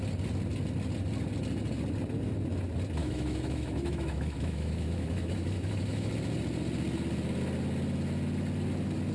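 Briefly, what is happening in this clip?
Dirt-track race car's V8 engine heard from inside the cockpit, running loud at low revs as the car creeps along.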